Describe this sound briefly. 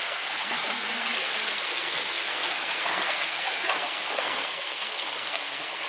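Shallow stream rushing over rocks.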